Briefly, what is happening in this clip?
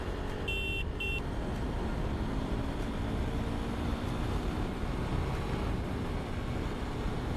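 Wind rushing over the camera at highway speed, with a KTM RC390's single-cylinder engine running steadily underneath, its pitch drifting slowly up and down.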